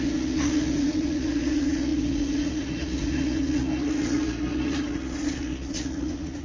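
Small electric blower fan on a metal cylinder stove running with a steady hum, forcing air into the fire. A couple of light clicks near the end.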